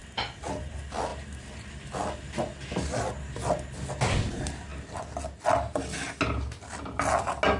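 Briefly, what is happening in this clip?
Irregular rubbing and scraping strokes.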